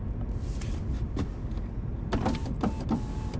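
A car's electric window being wound down, with a few clicks and a short motor hum in the second half, over a low steady rumble inside the car.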